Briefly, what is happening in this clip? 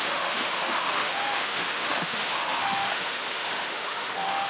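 Steady rushing and splashing of river water churned up by zebras and wildebeest wading across.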